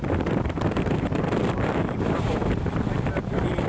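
Wind buffeting the camera's microphone: a steady low rumble with rough crackling.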